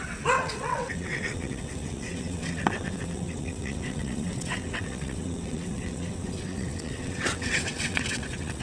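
A dog gives one short whine about half a second in; after it there are only faint scattered clicks over a low steady hum.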